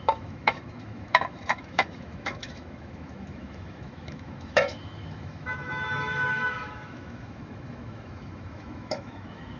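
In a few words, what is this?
vehicle horn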